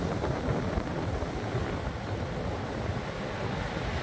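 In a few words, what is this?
ocean waves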